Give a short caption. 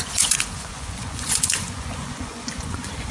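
Scattered faint clicks and crackles of dry stems and grass being handled at a ditch bank, over a low rumble.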